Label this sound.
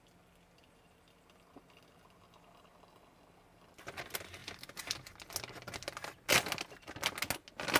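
dishes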